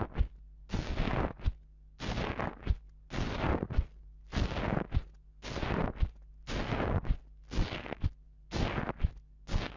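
Orange foamy slime in a tray pressed repeatedly with the end of a pen-like tool: about ten short noisy squishes, roughly one a second, each with a sharp click, dying away near the end.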